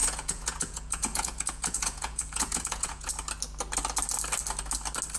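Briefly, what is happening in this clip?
Fast typing on a Razer Huntsman Elite keyboard with purple optomechanical switches, which are clicky.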